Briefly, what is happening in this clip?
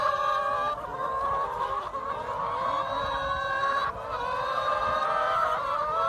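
A large flock of laying hens clucking and calling together, many voices overlapping.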